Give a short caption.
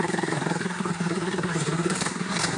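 TrailMaster MB200 mini bike's single-cylinder 196cc four-stroke engine running through an aftermarket Super Pipe header exhaust with a baffled muffler.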